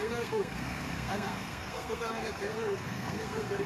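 A man speaking Telugu continuously, with steady road traffic noise behind.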